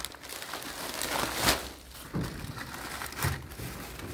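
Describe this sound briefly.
Irregular knocks and thuds with crinkling and rustling, as of objects being handled and set down.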